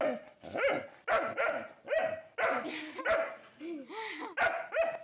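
A dog barking repeatedly: about nine short barks in quick succession, with a wavering cry between them about four seconds in.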